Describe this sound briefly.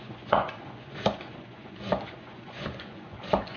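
Chinese cleaver slicing ginger into thin pieces on a round wooden chopping block.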